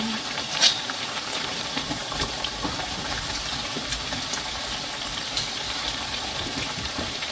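Battered sweet potato slices deep-frying in hot oil: a steady sizzle with scattered small pops, and one sharper click about half a second in.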